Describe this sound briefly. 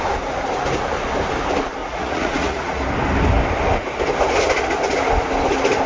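Passenger train running along the line, heard from inside the carriage.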